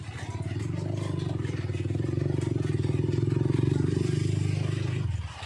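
A motor or engine runs at a steady pitch, growing louder over the first second, holding, then cutting off abruptly about five seconds in. The hiss of falling rain runs underneath.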